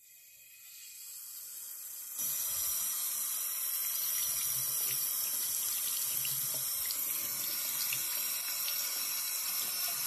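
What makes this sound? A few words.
faucet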